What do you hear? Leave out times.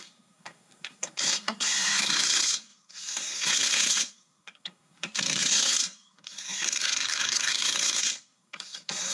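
Cordless impact wrench hammering on a car's wheel lug nuts in about a dozen separate bursts, the later ones short, as the wheel is bolted up tight.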